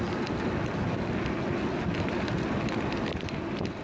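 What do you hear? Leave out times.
Bicycle riding fast along a road.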